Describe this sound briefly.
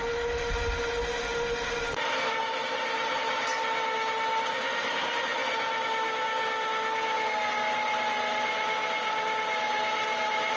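Electric meat grinder running, its motor whining steadily as the auger crushes hard, crunchy pink crystals.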